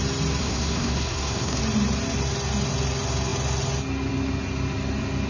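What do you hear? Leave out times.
Retrofitted Emco F1 CNC milling machine cutting a metal part: the spindle and end mill run steadily while the stepper-driven axes move.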